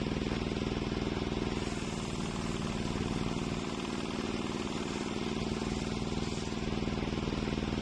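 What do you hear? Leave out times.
Large circular saw bench ripping waru (sea hibiscus) wood into boards. The blade runs at a steady hum under a continuous bright cutting noise, with no pauses.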